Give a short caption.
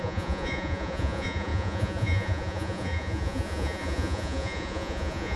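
Diesel-hauled CTrail Hartford Line commuter train pulling into a station and slowing, with a deep engine rumble and rolling wheels.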